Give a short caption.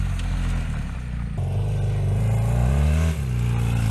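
Large adventure motorcycle engines running, their pitch rising and falling with the throttle.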